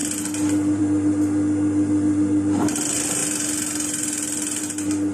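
Juki industrial sewing machine stitching in two runs: a short one at the start and a longer one from about three seconds in to about five seconds. Its motor hums steadily between the runs.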